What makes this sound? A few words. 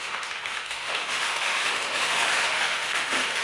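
newspaper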